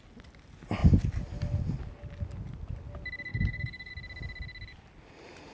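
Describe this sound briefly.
Handheld metal-detecting pinpointer sounding a high tone as it is held against a dug clod of soil.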